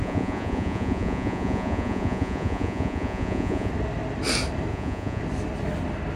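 Inside a Class 334 electric multiple unit under way: a steady drone of traction motor cooling fans and wheels on the rails. A low hum fades out about halfway through, and there is a short hiss about four seconds in.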